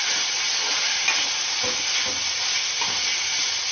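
Cauliflower, onion and capsicum sizzling in oil in a pan while a spoon stirs and mixes them, with a steady hiss and a couple of sharp clicks of the spoon against the pan, one about a second in and one near the end.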